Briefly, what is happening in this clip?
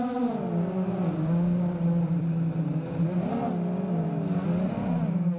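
Five-inch FPV racing quadcopter's brushless motors (Cobra 2206 2100KV) and HQ 5x4.5 bullnose props whining, the pitch swinging up and down over and over as the throttle changes.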